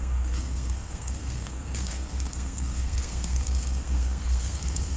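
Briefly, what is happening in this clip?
Electric arc welding on a metal barrier arm: a steady crackling sizzle from the arc, broken by sharp pops, over a low hum.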